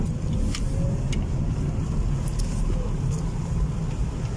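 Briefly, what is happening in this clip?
Car engine running and tyres rolling at low speed, heard from inside the cabin as a steady low rumble, with a few light clicks.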